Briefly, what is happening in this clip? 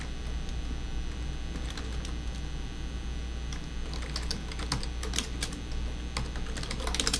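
Typing on a computer keyboard: scattered keystrokes.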